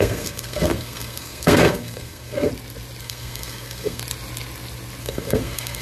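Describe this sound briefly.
Wooden spoon stirring and pressing boiled potatoes in a pot over a gas flame, the potatoes sizzling in melted margarine and oil. Irregular scrapes and knocks of the spoon against the pot sound through it.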